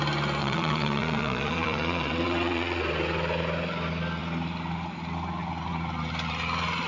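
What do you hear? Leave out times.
Powertrac Euro 60 tractor's diesel engine working steadily under load as it drags a field implement through loose soil.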